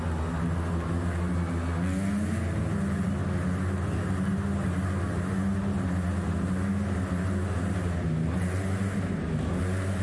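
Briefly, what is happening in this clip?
Motorcycle engines revving as the bikes circle inside a steel-mesh globe of death, their pitch rising and falling continuously.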